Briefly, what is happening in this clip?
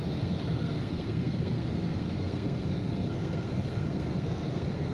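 Mark VII Aquajet XT touchless car wash gantry running steadily as it passes the car: a constant rushing noise with a steady whine over it, heard from inside the car.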